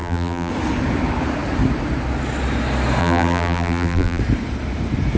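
Road traffic going by, the noise of a passing vehicle swelling to a peak about halfway through over a steady low rumble.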